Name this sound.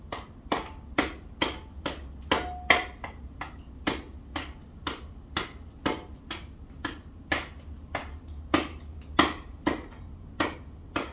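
ice chipping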